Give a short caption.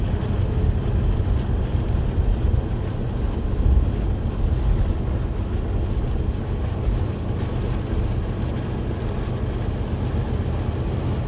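Two KiwiRail diesel-electric freight locomotives working hard with a train of container wagons: a steady, deep engine drone heard from a vehicle driving alongside, mixed with its road noise.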